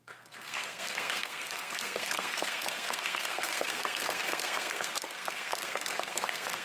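Audience applauding: many hands clapping at once, starting suddenly just after the start, swelling over the first second, then holding steady.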